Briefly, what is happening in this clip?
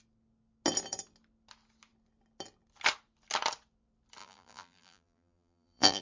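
Ice cubes dropped one at a time into a glass mason jar mug, each landing with a sharp clink against the glass and the ice already inside, at irregular intervals.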